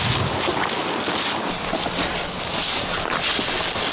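Footsteps on a forest floor of dry leaves and thin snow: irregular scuffing steps, with a couple of sharp clicks about a second in and again near the end.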